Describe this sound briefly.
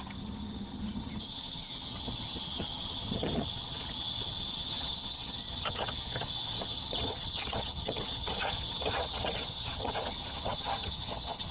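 A steady, high chorus of insects outdoors.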